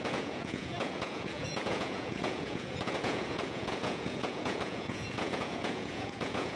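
Fireworks display: a rapid, continuous barrage of aerial shells bursting overhead, many bangs in quick succession over a dense crackle.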